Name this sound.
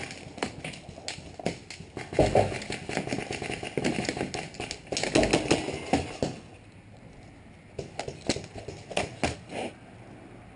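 paintball marker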